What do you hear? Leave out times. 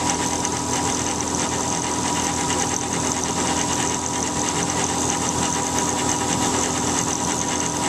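CNC milling machine cutting aluminium: the spindle and end mill run with a steady high-pitched whine and the rough noise of the cut.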